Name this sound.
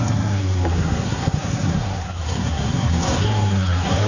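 truck engine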